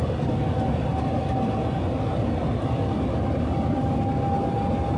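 Cabin noise inside the Shanghai Maglev train accelerating past 230 km/h: a steady low rumble with a faint high whine that creeps up in pitch.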